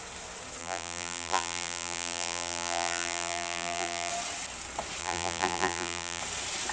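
Chopped onion, tomato and green chillies sizzling in oil in a non-stick kadai as a metal spoon stirs them, the freshly added tomato being fried into the onion masala. The spoon scrapes and taps against the pan several times over the steady sizzle, with a run of taps about five seconds in and a sharper knock near the end.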